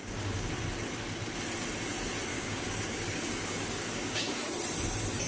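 Twin-screw food extruder line running in production, with a steady machine hum and an even hiss over it.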